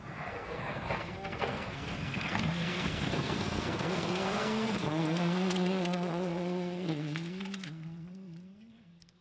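Toyota Corolla WRC rally car coming flat out on gravel and passing close by, its turbocharged four-cylinder engine building to a loud peak with short dips in pitch at gear changes, over the clatter of spraying gravel. The engine sound fades quickly near the end as the car goes away.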